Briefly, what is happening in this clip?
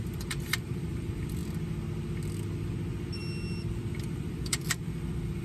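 Steady low machine rumble and hum, with scattered sharp clicks of tools and metal parts being handled on an opened-up engine head.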